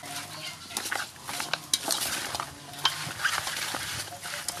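Wooden spoon mixing raw chicken feet and sliced bitter gourd in a large steel bowl: irregular knocks and clatters against the metal and wet scraping, with short squeaky tones in between.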